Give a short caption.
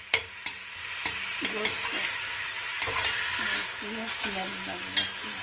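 Chicken pieces sizzling as they fry in a stainless steel pot, stirred with a metal spoon that clicks and scrapes against the pot many times.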